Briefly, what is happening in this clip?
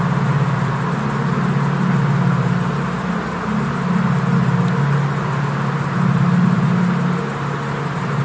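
A steady low droning hum that slowly swells and fades, with a thin high hiss above it.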